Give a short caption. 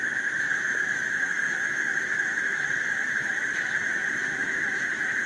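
A steady nocturnal insect chorus: a continuous high-pitched trill.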